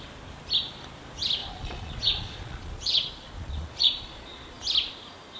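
A small bird calling over and over: a short, high, falling chirp about every three-quarters of a second, faint over quiet outdoor background.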